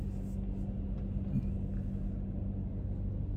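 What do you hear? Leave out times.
Steady low rumble and hum of a car on the move, heard from inside its cabin.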